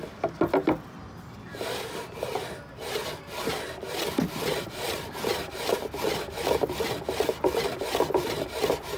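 Handmade wooden box wool picker being worked: the spiked sliding top is pushed back and forth over the bed of tines, wood rubbing and rasping in quick, even strokes as it teases apart raw wool. A few sharp knocks come about half a second in, before the strokes begin.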